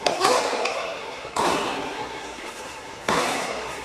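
Tennis balls struck with rackets in a rally on an indoor hard court, each hit a sharp pop that rings on in the hall. There are four pops: two in quick succession near the start, then two more about a second and a half apart. A short high squeak comes at about one second.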